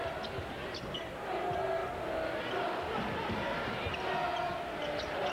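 Arena game sound of a college basketball game: the steady noise of a large crowd, with a basketball bouncing on the hardwood court and a few short squeaks.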